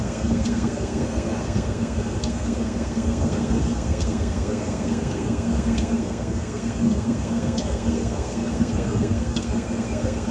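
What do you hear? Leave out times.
Steady hum of a vehicle idling, heard from inside the cab during heavy rain.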